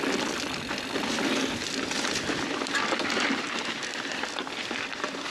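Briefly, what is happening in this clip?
Mountain bike rolling along a dirt singletrack: tyre noise on packed dirt and dry leaves, with many small clicks and rattles from the bike.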